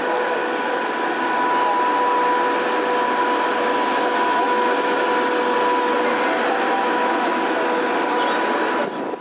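ChS2T electric locomotive moving past on departure with a passenger train: a loud, steady whine over a broad rushing noise that dips briefly about nine seconds in.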